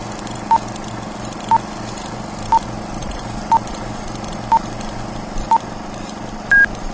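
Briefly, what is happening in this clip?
Film-leader countdown beeps.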